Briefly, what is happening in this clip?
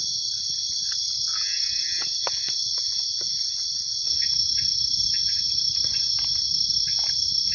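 Steady night chorus of crickets and other insects, a continuous high-pitched shrill. Scattered small clicks and crackles sound over it.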